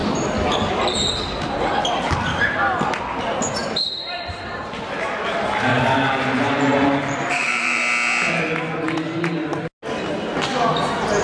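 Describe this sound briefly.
Sounds of a basketball game in a gym: crowd chatter, a ball bouncing on the hardwood floor and players' footfalls.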